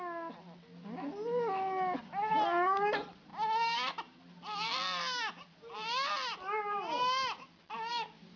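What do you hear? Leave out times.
A young baby crying in a steady run of short, rising-and-falling wails, one after another with brief breaths between them.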